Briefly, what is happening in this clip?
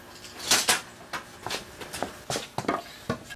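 Red cedar boards knocking and clattering against each other and a concrete floor as they are handled and laid down: a string of irregular sharp wooden knocks.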